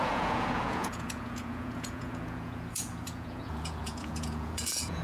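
Scattered sharp clicks and taps from a hand tool and a cable gland being worked onto armoured cable. One clear click comes about three seconds in, and a louder quick cluster of clicks comes near the end.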